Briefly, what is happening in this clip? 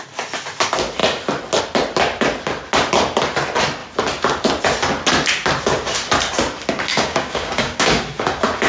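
Quick, irregular footwork.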